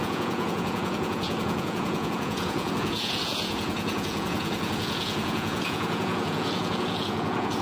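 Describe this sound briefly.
Concrete mixer machine with lift hoist, its engine running steadily under load.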